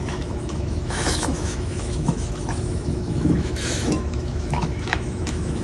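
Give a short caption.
French bulldog licking out the inside of a plastic measuring jug: a run of small wet licks and clicks.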